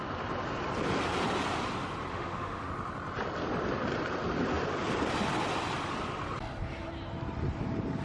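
Small sea waves washing up onto a sandy shore, swelling about a second in and again around five seconds in, with wind buffeting the microphone.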